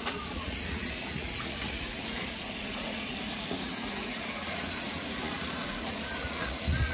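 Steady low outdoor background rumble, with a brief low thump about six and a half seconds in.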